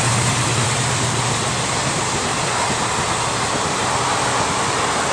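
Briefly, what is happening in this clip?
Passenger train coaches running past at speed on the nearest track: a steady rushing rumble of wheels on rail.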